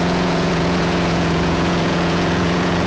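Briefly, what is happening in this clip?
A fishing boat's engine running steadily and loud, with a constant droning hum.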